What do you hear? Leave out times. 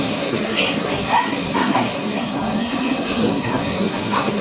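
Inside a diesel railcar under way: a steady engine drone and the rumble of wheels on the rails.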